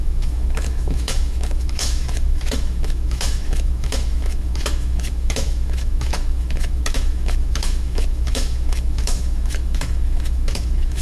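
Clue Rivals Edition playing cards dealt one at a time onto a table: a steady run of light, sharp clicks, about three a second.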